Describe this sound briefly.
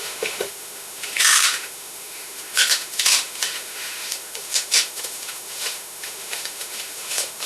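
A large book being handled: irregular short rustles, taps and page turns.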